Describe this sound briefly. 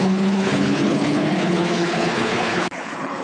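Vanwall Vandervell 680 hypercar's Gibson GL458 4.5-litre V8 at racing speed, passing several times in a row. The engine note climbs through upshifts and drops away as the car goes by.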